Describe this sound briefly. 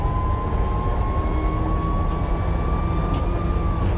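Mitsubishi Lancer Evolution IX rally car at speed on a stage, heard from inside the cabin: its turbocharged four-cylinder engine and road noise.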